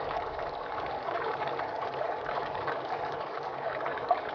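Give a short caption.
Water running in a steady stream, a continuous splashing rush with fine crackle and no change in level.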